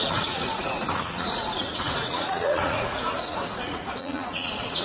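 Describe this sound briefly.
Live basketball play in a gym: sneakers squeaking in short bursts on the hardwood floor, the ball bouncing, and players calling out indistinctly, all echoing in the large hall.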